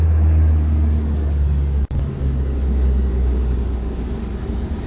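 Loud, steady low rumble and rushing hiss of wind buffeting a phone's microphone, with a momentary dropout about two seconds in.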